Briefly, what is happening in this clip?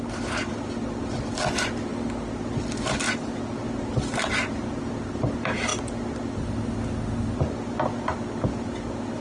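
Kitchen knife chopping green herbs on a wooden cutting board.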